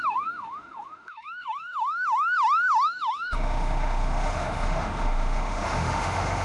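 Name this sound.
siren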